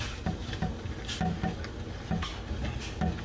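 Netted dishcloth scrubbing burnt-on residue from a stainless steel frying pan holding soapy water. Half a dozen sharp knocks come from the pan as it is worked, the loudest about a second in and again a little over two and a half seconds in.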